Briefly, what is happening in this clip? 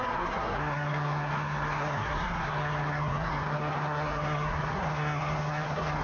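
BMW 335i (N54 twin-turbo straight-six) with an Eisenmann race exhaust cruising at steady speed, heard from inside the cabin. Steady road and engine noise carries a low, even exhaust drone that drops out briefly a few times, with no revving.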